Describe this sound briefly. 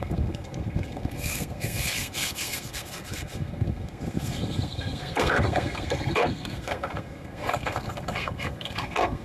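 Strong wind buffeting the microphone.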